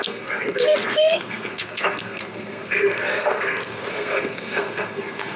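A kitten mewing briefly, a short rising call about half a second in, amid a run of sharp clicks and taps in the first half.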